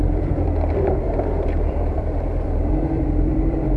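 UAZ off-road vehicle's engine running steadily under load, heard from inside the cabin while crawling through snow in first gear, high range; the drone rises slightly about two and a half seconds in. The sound cuts off abruptly near the end.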